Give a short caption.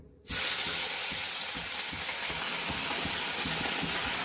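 Hands squelching turmeric-coated magur catfish pieces in a steel bowl, a soft quick rhythm.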